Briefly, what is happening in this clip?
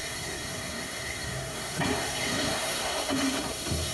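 A stainless-steel lidded bowl clanking against the steel idli cooker as it is lowered into the simmering water.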